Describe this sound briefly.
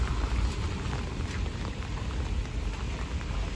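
Rain falling steadily on wet asphalt and a flooded puddle.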